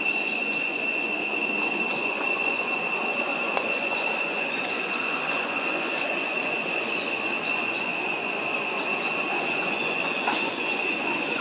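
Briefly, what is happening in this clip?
Steady insect chorus holding two even, high-pitched tones over a soft background hiss.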